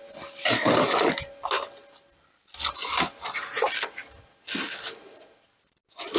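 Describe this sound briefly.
Anti-static powder pouch rubbed in repeated strokes over glossy copper cardstock, making irregular papery rustling and scuffing, done to take the static off before heat embossing.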